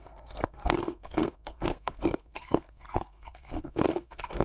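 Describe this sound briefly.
Close-miked crunching of fluffy white ice being bitten and chewed.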